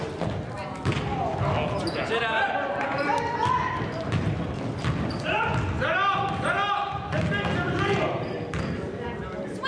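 A basketball bouncing on a hardwood gym floor during play, with repeated knocks from the dribble and the players' running, under shouting voices from the players and spectators, echoing in the gym.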